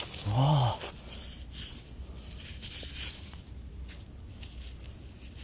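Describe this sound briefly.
Gloved hand picking up and handling a stone on desert gravel.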